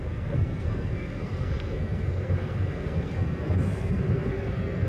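Steady low rumble of a moving vehicle travelling along.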